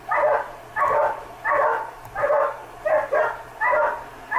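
A dog barking over and over in an even rhythm, about seven barks, each a little under a second after the last.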